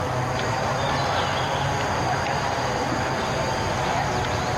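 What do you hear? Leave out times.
Steady high-pitched drone of insects, two even tones held throughout, over a low outdoor murmur, with a few faint short chirps.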